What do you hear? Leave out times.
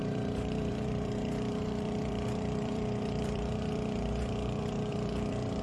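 Motorized outrigger boat's engine running steadily at cruising speed, with water rushing and splashing along the hull.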